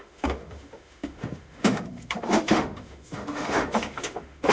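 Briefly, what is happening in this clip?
Irregular clunks, knocks and rattles of a washing machine's sheet-metal cabinet and parts being handled while its wiring harness is pulled out.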